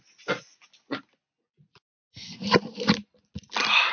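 A dog chewing on a book: a few sharp, irregular crunches, then denser chewing and crunching through the second half. A headset being handled against the microphone adds a burst of rustling near the end.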